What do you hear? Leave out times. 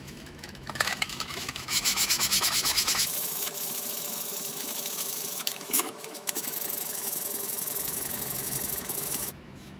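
Sandpaper rubbed by hand over the wooden handle of a carpenter's square, sanding off the old finish.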